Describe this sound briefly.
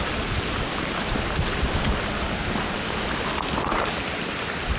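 Heavy rain pouring onto a pond's surface: a steady hiss with a scattered patter of drops.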